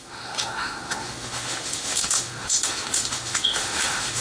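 Close-up eating noises: irregular soft clicks and smacks of chewing, about a dozen over several seconds, over a faint steady low hum.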